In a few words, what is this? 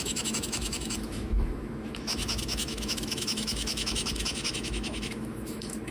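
scratch-off ticket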